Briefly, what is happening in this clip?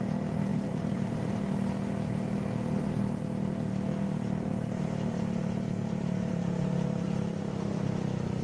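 Motorcycle engine running while riding along a road.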